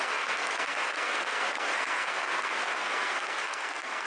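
Large audience applauding steadily, a dense wash of many hands clapping that eases off slightly toward the end.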